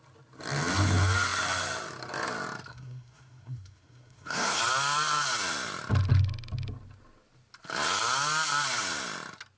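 Two-stroke gas chainsaw running in sub-zero cold, idling and revved three times while held up in the air. Each rev rises in pitch and falls back over about two seconds.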